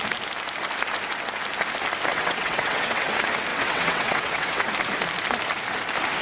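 Large audience applauding: many hands clapping in a dense, steady patter.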